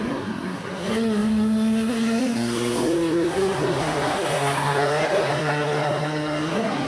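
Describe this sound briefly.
Sports and race car engines moving through a race-track pit lane one after another.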